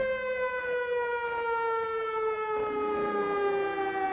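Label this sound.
siren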